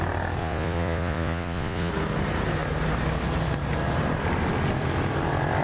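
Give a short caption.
A large group of motorcycles riding together on a road. Their engines run with tones that rise and fall as the riders change speed, over a steady low rumble of traffic.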